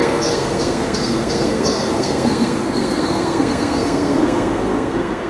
Close to the rhine side on an spring noon. The sound of a siren test alarm ending then fading into the nature ambience crossed by plane traffic sounds passing by. In the distance the sound of a construction site, ships passing by and some passengers on the footwalk.
soundmap nrw - social ambiences and topographic field recordings